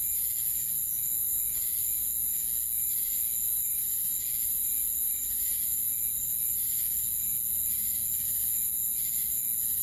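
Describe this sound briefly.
Insect chorus of crickets: a steady, high-pitched trill with a regular, evenly repeating chirp pulsing over it.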